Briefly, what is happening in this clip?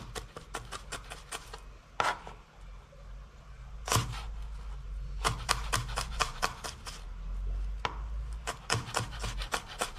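Cleaver chopping onion, garlic and green chillies on a plastic cutting board.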